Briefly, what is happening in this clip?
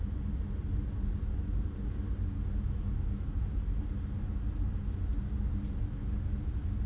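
A steady low rumble with an even low hum beneath it, with a few faint small clicks over the top.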